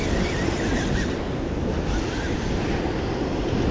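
Ocean surf washing in steadily on a beach, with wind rumbling on the microphone.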